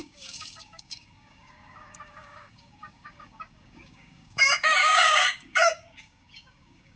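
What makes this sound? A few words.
rooster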